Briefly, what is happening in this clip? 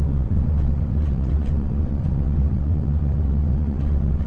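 Steady cabin noise of an Airbus A319 airliner on approach, heard at a window seat: a loud, even low rumble of engines and rushing air.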